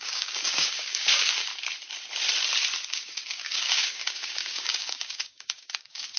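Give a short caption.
Strips of small plastic bags of diamond-painting drills crinkling as they are handled and laid out, in repeated bursts.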